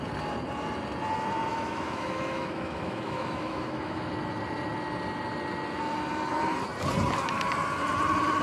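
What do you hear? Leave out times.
Sur-Ron X electric dirt bike's motor and freshly replaced chain and sprockets whining while riding.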